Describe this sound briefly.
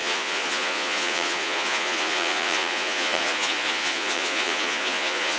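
Model train running on the layout: the locomotive's electric motor whirring and the wheels rolling along the track.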